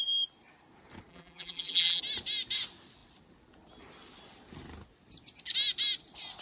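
Black-capped chickadees calling: a short steady whistled note at the start, then two chick-a-dee calls, each a quick run of very high notes followed by several repeated lower dee notes, about one and a half seconds in and again about five seconds in.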